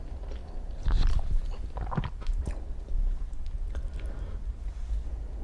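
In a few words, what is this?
chewing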